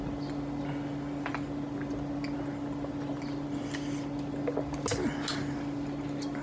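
Drinking from a plastic water bottle: a few faint clicks, then two sharper ones about four and a half seconds in, over a steady low hum.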